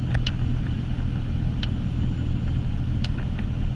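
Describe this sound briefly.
Steady low drone of a Sterling tandem-axle plow truck's diesel engine and drivetrain, heard from inside the cab while driving, with scattered single sharp ticks and clicks.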